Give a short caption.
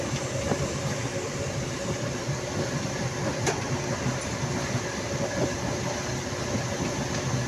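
Moving train heard from an open coach doorway: the steady rumble of wheels running on the rails.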